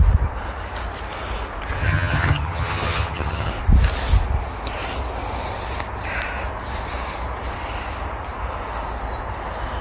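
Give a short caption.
Steady outdoor background noise picked up by a handheld phone microphone.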